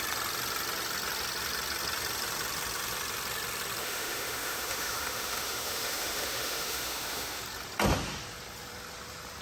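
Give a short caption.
2015 Audi A3's 2.0-litre turbocharged four-cylinder engine idling.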